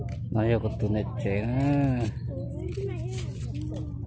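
A person's voice talking in short phrases, with one long drawn-out vowel about one and a half to two seconds in, over a faint steady low hum.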